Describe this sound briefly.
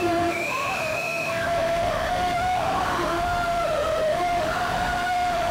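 A group of futsal players chanting and shouting together in a championship celebration, very loud, with several long high cries over the chant.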